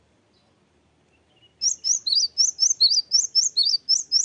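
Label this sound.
tit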